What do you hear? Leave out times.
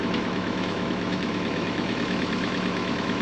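Cat mini excavator's diesel engine running steadily.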